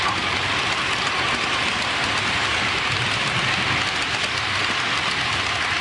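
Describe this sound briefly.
Model railway trains running on the layout: a steady hum and rumble of model rolling stock on the track, unchanged throughout.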